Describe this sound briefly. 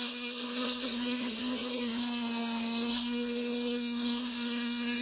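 Flymo Mini Trim corded electric grass trimmer running at a steady pitched whine, its spinning plastic cutter trimming grass along the base of a fence.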